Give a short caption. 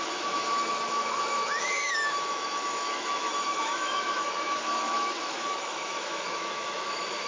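Corded electric leaf blowers running continuously, a steady high-pitched motor whine over a loud rush of air.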